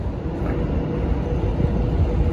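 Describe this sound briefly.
Avanti West Coast Class 390 Pendolino electric train running in along the platform: a steady low rumble that grows slowly louder as it nears.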